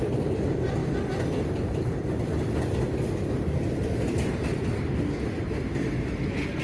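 Redbird subway train running through an elevated station without stopping: a loud, steady rumble of wheels on rail that eases slightly near the end.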